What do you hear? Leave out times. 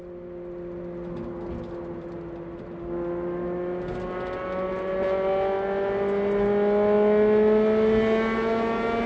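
Honda Civic Type R FD2's 2.0-litre VTEC four-cylinder engine and exhaust pulling under steady acceleration, its note climbing slowly.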